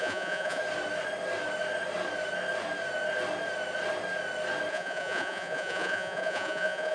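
Hotpoint 1000 De Luxe WM23W Aquarius Ultima washing machine on its final spin, its drum and motor running with a steady high whine that wavers gently in pitch about once a second.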